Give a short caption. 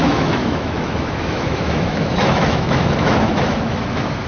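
Road traffic at a railroad crossing.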